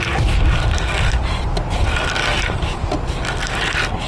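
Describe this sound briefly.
A hand auger boring a hole into a cedar pole, scraping in uneven twisting strokes.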